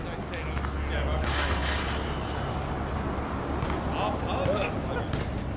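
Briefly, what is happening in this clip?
A few sharp thuds of a basketball on an outdoor asphalt court.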